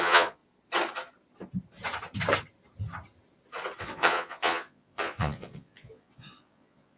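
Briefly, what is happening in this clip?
Rummaging off-mic: drawers being opened and shut and objects handled, a string of irregular knocks and rustles.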